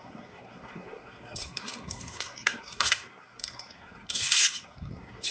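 Pipe beads clicking and rattling as they are picked up and threaded, in several short bursts from about one and a half seconds in, the loudest about four and a half seconds in.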